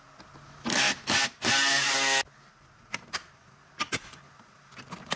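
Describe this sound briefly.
Cordless drill-driver backing out the screws that hold a BMW's front bumper.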